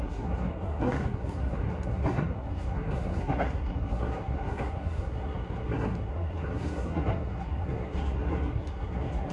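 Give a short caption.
Sotetsu Izumino Line electric commuter train running at speed, heard from on board: a steady low rumble with irregular clicks from the wheels over the rails and a faint steady tone underneath.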